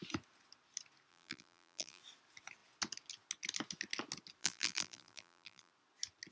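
Typing on a computer keyboard: a run of quick, irregular key clicks, sparse at first and densest in the middle of the stretch.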